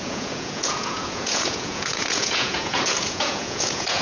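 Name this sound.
footsteps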